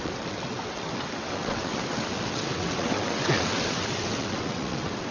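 Sea surf washing against a rocky shore: a steady rush of water that swells a little around the middle.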